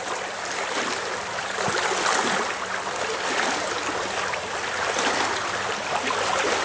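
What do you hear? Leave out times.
Shallow trout stream flowing over riffles in a steady wash.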